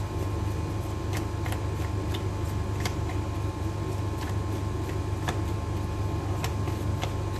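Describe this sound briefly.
Tarot deck handled and shuffled by hand: scattered light snaps and ticks of cards against each other, over a steady low hum.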